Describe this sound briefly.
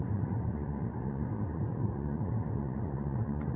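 Steady jet engine and cabin noise heard inside an airliner's cabin as it taxis slowly on the ground at low thrust.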